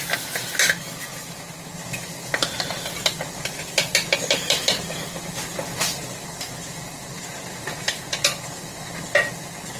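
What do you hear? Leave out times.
Kitchen utensils and containers clicking and clattering as they are handled and set down on a counter.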